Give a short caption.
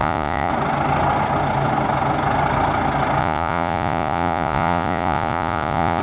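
Heavy vehicle engines running steadily as a lumber loader works beside a flatbed truck.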